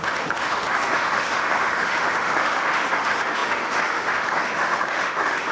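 Dinner guests applauding, a room full of steady hand clapping that starts just as the thanks end.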